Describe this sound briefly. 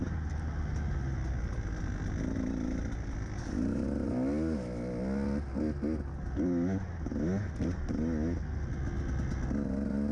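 Dirt bike engine under way on an enduro trail, revving up and down over and over as the throttle is worked.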